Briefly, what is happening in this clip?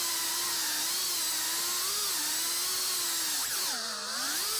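FPV quadcopter's brushless motors and propellers whining loudly and steadily at high throttle.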